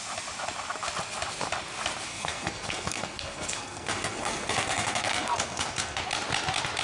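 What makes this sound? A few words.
paintball marker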